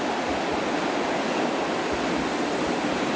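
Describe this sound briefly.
Steady rushing noise of a PKP Intercity passenger train's coaches rolling slowly along the platform, with occasional low thuds.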